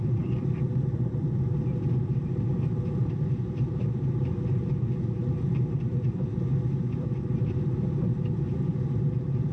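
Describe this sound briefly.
A sailing barge's inboard engine idling, a steady low hum that does not change.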